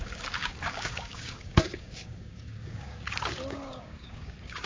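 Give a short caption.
Hands splashing and sloshing through shallow muddy water of a flooded rice field while feeling for catfish.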